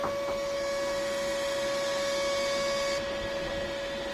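A 2 HP shop vac running steadily with a high motor whine, sucking air through an aluminum boat-tower tube. Its upper hiss drops away about three seconds in.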